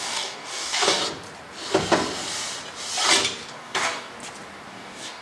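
Cast-iron saddle of a South Bend 9-inch lathe scraping along the bed ways as it is slid off by hand. It comes in about five separate pushes, with a sharp knock about one and a half seconds in.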